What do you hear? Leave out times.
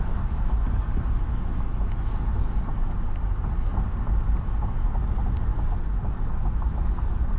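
Steady low rumble of engine and road noise heard inside the cabin of a moving vehicle.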